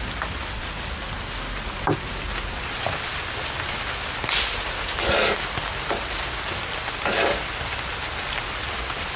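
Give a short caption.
Wood fire burning in an open fire pit: a steady hiss with sharp crackles and pops from the burning logs.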